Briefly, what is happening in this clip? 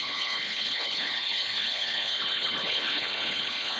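Handheld electric circular saw cutting lengthwise along a wooden plank: a steady, high-pitched whine of the blade in the wood that holds level throughout.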